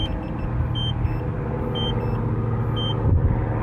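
DJI FPV drone system warning beeps: short high beeps about once a second, each trailed by fainter pips, over a steady low hum. The pilot takes them for the alert that a piloted aircraft is nearby.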